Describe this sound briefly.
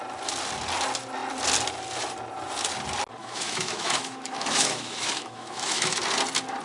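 An old steel pickup gas tank turning on a motorized rotisserie, with loose nuts and washers clattering irregularly inside it as it rolls, over a steady hum from the drive motor.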